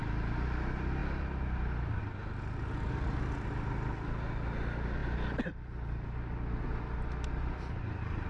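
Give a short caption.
Motor scooter running at low speed.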